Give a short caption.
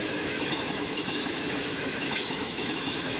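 Green Line Express passenger train passing close by at speed.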